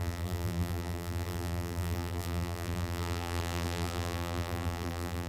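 A steady low hum from a motor or machine, even throughout.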